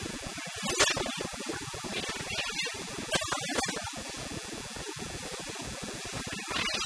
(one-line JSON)
{"title": "Mumbai, Elephanta Island, fighting monkeys", "date": "2011-03-13 15:58:00", "description": "India, maharashtra, Mumbai, Elephanta Island, Monkey, Elephanta Island (also called Gharapuri Island or place of caves) is one of a number of islands in Mumbai Harbour, east of Mumbai, India. This island is a popular tourist destination for a day trip because of the islands cave temples, the Elephanta Caves, that have been carved out of rock.", "latitude": "18.96", "longitude": "72.93", "altitude": "68", "timezone": "Asia/Kolkata"}